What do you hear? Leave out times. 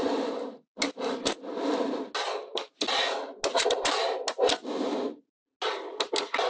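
Small magnetic balls clicking sharply as they snap onto one another, often several clicks in quick succession, between stretches of balls rolling and rattling against each other.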